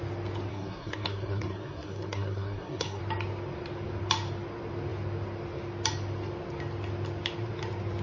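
Metal spoon stirring melted chocolate in a glass bowl, with scattered light clicks and scrapes as it knocks the sides, over a steady low hum.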